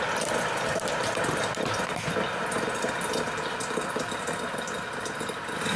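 Water poured from a glass kettle into a glass jug of loose tea, a steady pour with a few sharp clicks in the first couple of seconds.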